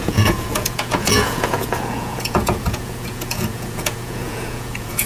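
Light clicks and small taps as a multimeter test probe is handled and set against a circuit board, over a steady low hum.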